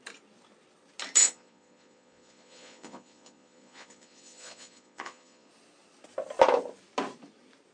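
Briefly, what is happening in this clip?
Scattered metallic clinks and knocks of a milling vise and its hold-down hardware being handled and shifted on the mill's steel T-slot table.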